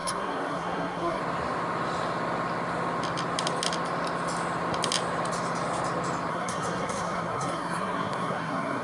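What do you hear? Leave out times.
Steady workbench room tone.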